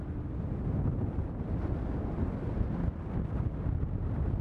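Quad Mercury 450 hp outboards of an MTI V42 center console under hard throttle as the boat accelerates onto plane, mixed with wind buffeting the microphone and water rushing along the hull. The sound grows louder in the first second and then holds as a dense, deep rumble.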